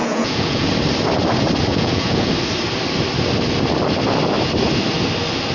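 Steady rushing noise of water-cannon jets and hoses spraying burning boats, with faint voices now and then. It starts about half a second in.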